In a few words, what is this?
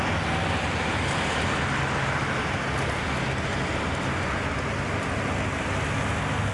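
diesel locomotive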